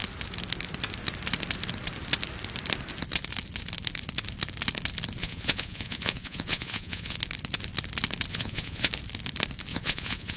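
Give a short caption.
Small wood fire crackling, with a dense run of small snaps and pops.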